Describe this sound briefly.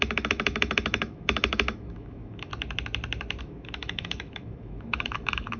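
Typing on a 1st Player Uni-Q mechanical keyboard fitted with Akko CS Lavender Purple V2 tactile switches lubed with Krytox 205g0, with foam dampeners and a tape mod.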